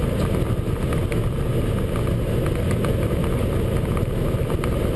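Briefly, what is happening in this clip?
Opel Vectra A 1.8i's four-cylinder engine running flat out at a steady speed of just under 5,000 rpm, at about 200 km/h top speed, mixed with road and wind noise, heard from inside the cabin. The sound is steady and does not rise or fall.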